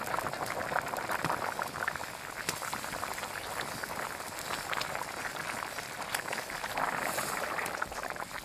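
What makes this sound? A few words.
boiling curry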